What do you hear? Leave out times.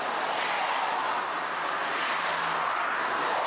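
Motorway traffic.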